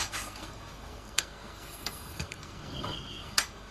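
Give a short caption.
Plastic snap-fit clips of an HP 240 G6 laptop's bottom cover clicking as the cover is pried loose along its edge by hand.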